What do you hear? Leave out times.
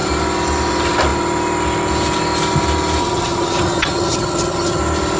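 Steady mechanical hum with several held tones, under a paintbrush scrubbing solvent over the oily housing of a disassembled rotary engine.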